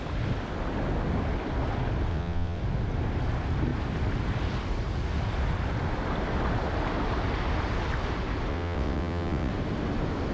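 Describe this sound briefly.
Wind buffeting the microphone over the steady wash of surf running up a sandy beach.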